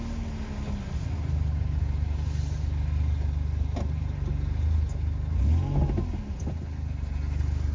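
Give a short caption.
Supercharged Daewoo Matiz three-cylinder engine heard from inside the cabin.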